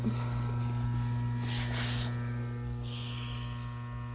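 Steady electrical mains hum with a stack of even overtones, with a couple of faint soft hissing rustles in the middle.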